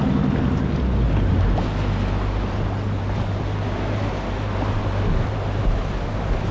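Boat's outboard motor running steadily at low speed as the boat nears the shore, over water wash and wind noise on the microphone, with a light thump near the end.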